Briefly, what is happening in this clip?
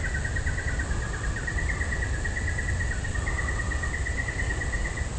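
Outdoor insect chirr, a steady high-pitched cricket-like drone.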